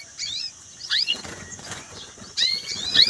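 Young European goldfinches calling in a cage: several bunches of quick, high, twittering chirps spread through the moment, over a faint steady high hiss.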